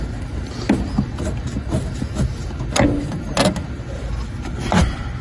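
Scattered sharp clicks and taps, about five in all, the loudest two near the start and the middle, from hands working brake-line fittings into a brake master cylinder.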